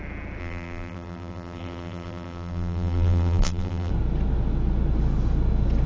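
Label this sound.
rifle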